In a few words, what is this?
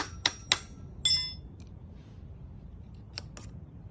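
metal striking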